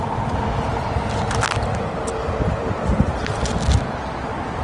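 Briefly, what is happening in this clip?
Steady low outdoor rumble with a few sharp cracks or clicks.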